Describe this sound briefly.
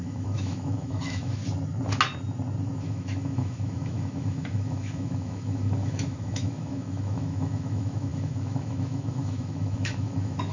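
Steady low hum from the stove heating a paratha on a tawa, with a few sharp clicks.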